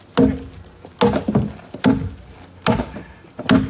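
Wide axe chopping into a log, five blows about a second apart, roughing out the notch where the two logs of a fence buck will fit together.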